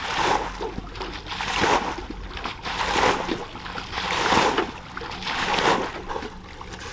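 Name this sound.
water splashing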